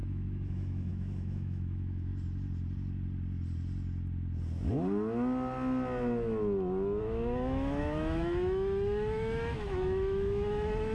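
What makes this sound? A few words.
motorcycle engine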